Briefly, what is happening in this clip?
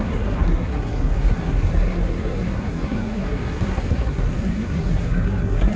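Steady rumble of a bicycle ride: wind and road noise on a bike-carried camera's microphone, heaviest in the low end.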